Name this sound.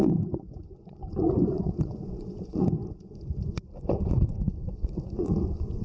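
water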